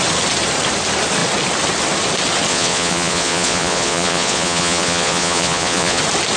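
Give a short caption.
Steady rain falling, an even continuous patter.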